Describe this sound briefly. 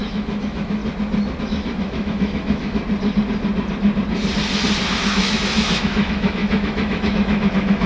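Deutsche Reichsbahn class 01.5 steam express locomotive 01 0509 approaching with a passenger train, its running growing steadily louder.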